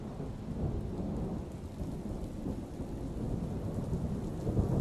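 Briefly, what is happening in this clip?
Thunder rolling over steady rain.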